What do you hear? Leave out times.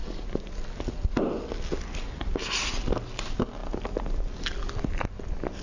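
Close-miked eating sounds of a person eating soft cream cake with a spoon: wet mouth sounds and chewing, with irregular sharp clicks scattered through.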